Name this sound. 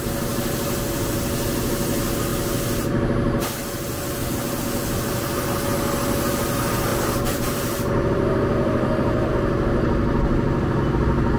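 air blow gun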